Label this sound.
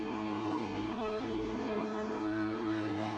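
ship horn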